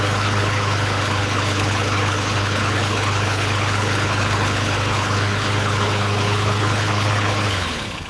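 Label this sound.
lawn mower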